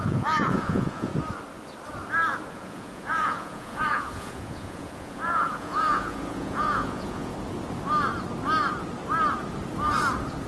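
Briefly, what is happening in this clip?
Crow giving short, repeated caws, about a dozen scattered through the stretch and often in pairs.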